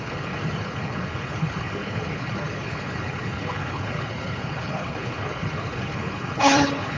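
A single short vehicle horn toot about six and a half seconds in, over a steady hum of street and crowd noise.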